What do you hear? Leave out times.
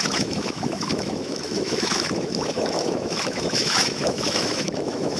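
Wind buffeting the microphone over choppy water slapping against a kayak hull.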